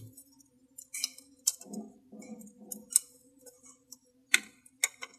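Light, scattered clicks and taps of small plastic and metal laptop parts being handled: a 2.5-inch hard-drive caddy and its SATA adapter cable, with a little soft rustling, over a faint steady hum.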